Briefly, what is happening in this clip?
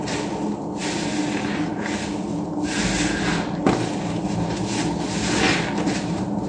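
Foam-soaked sponges squeezed and kneaded by hand in a tub of thick soap suds, giving repeated wet squelches in an irregular rhythm.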